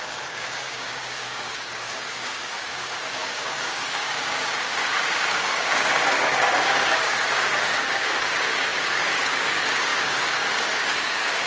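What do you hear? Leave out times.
Lionel O-gauge Chessie GE U36C locomotive and a train of coal hoppers rolling round a loop of model track, a steady rolling hiss and rumble of wheels and motor.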